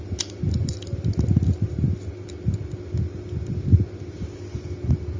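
Fingers slowly turning the dial of a Master dial combination padlock held close to the microphone: low uneven rubbing and handling bumps, with a few light, sharp clicks in the first two seconds.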